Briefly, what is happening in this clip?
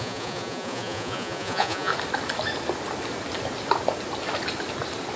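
A squirrel chewing.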